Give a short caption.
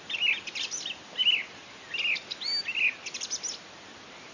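Small birds chirping and twittering almost continuously: many short chirps and quick trills of repeated notes, over a faint steady background hiss.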